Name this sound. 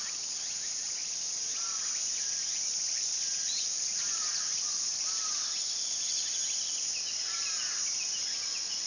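insects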